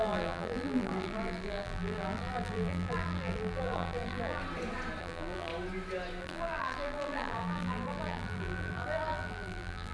福山寺, 三星鄉天山村 - In the temple
A group of people chatting, Funeral, Rainy Day, Small village, Traffic Sound, Birdsong
Sony PCM D50+ Soundman OKM II